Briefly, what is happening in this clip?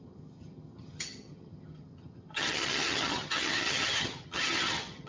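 Electric mini food chopper chopping garlic in short pulses.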